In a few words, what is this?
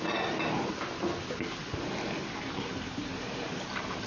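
citrus press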